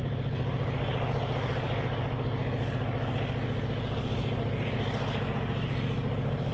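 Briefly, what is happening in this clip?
Diesel-electric locomotives, an Alco 900 class among them, hauling an empty iron-ore train on narrow-gauge track. A steady low engine drone grows gradually louder as the train approaches.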